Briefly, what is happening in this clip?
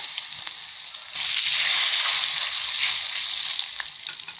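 Chopped ingredients sizzling in hot oil in a metal wok, stirred with a spoon.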